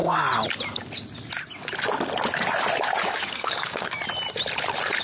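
Muddy water sloshing and splashing in a plastic basin as a plastic toy cement mixer truck is swished through it by hand, with many small irregular splashes and clicks.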